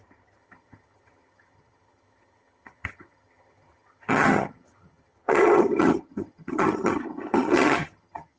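Aluminium cooking pot and lid clattering as the lid is handled and set on the pot: a quiet start, then several loud clanks and scrapes of metal on metal in the second half.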